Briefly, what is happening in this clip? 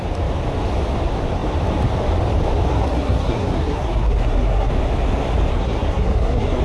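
Steady rushing noise of surf and wind, with a heavy low rumble of wind on the microphone.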